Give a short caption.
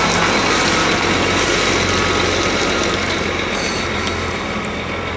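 Heavy lorry's diesel engine running at idle: a steady low drone with a broad rumble over it, slowly getting quieter.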